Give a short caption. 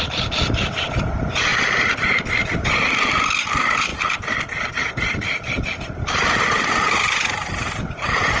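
Turning tool cutting into a spinning wooden spindle on a wood lathe: a rough scraping, rasping sound that surges and breaks off again and again as the tool is pressed into the wood and eased off.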